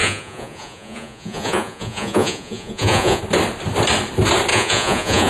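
Over-the-range microwave knocking and clattering against its wall-mounting bracket as it is lifted off the bracket's hooks. A few separate knocks at first, then a quick run of clunks, several a second, in the second half.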